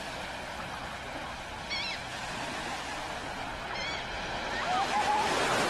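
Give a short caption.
Soft harbour ambience.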